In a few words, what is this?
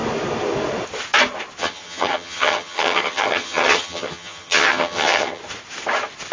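welding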